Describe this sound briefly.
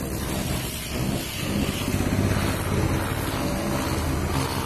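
Pressure washer running without a break: its pump motor hums steadily under the hiss of the high-pressure water jet spraying against a car's rear bodywork and chrome bumper.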